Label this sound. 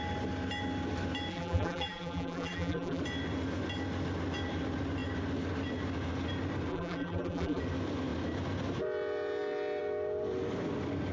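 freight train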